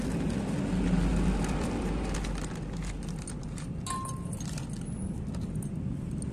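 Light clinks and taps of small metal engine parts being handled, over a steady low background hum.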